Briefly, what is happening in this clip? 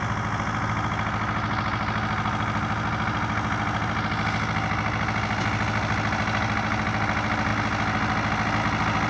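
Soviet tractor's diesel engine running steadily as the tractor drives along, growing slowly louder as it comes closer.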